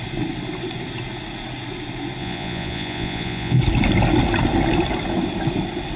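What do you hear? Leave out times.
Scuba diver breathing through a regulator, heard through the underwater camera housing. Each breath has a short hiss as the demand valve opens on the inhale.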